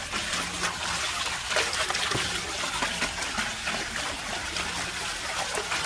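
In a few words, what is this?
running water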